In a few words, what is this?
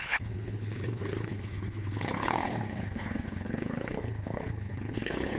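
pit bike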